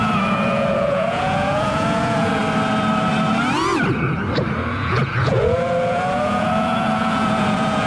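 FPV freestyle quadcopter's brushless motors and propellers whining. The pitch holds fairly steady while cruising, then drops sharply and climbs back twice, about four and five and a half seconds in, as the throttle is chopped and punched.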